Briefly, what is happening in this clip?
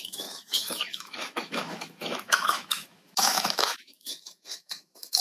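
Raw bitter melon being chewed close to the microphone: a dense run of wet, crisp crunches.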